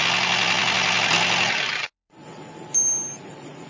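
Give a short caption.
Engine running steadily.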